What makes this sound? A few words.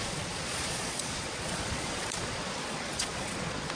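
waves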